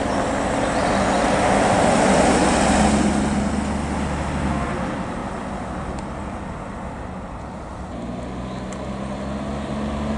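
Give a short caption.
Porsche sports cars driving past one after another at low speed, each engine's sound swelling as it approaches and fading away.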